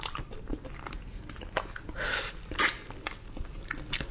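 Close-miked chewing of braised pig's trotter: sticky, wet smacks and sharp clicks of lips and gelatinous skin, with a couple of louder squelchy bites about halfway through.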